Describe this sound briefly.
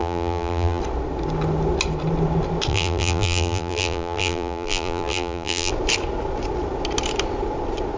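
Screwdriver turning the housing screws of a rebuilt car alternator: a run of short metallic scraping clicks at an irregular pace, over a steady low hum.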